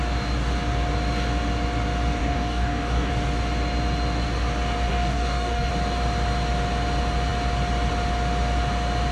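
Steady mechanical drone of running foundry machinery, an even rushing noise with a few constant hums; the pouring of the molten metal into the sand mold adds nothing that stands out.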